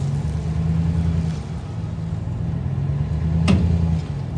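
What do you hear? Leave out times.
Engine of the vehicle towing a car, running at low revs with its pitch rising and falling as it pulls the car along.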